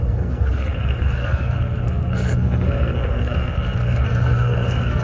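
Cross RC Demon SU4 rock crawler's electric motor and geared transmission whining steadily as it crawls over rock.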